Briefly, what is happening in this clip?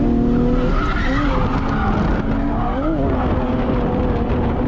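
Drift car engines revving hard.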